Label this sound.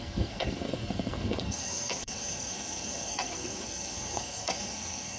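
ambient noise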